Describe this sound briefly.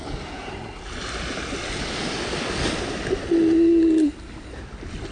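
Surf washing onto a sandy beach with wind on the microphone.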